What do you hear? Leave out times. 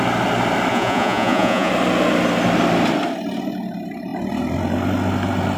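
Backhoe loader's diesel engine working hard as the front bucket pushes soil.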